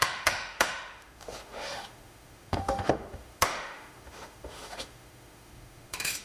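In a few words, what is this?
glass cutter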